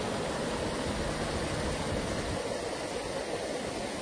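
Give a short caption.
Small mountain waterfall pouring over rock into a pool.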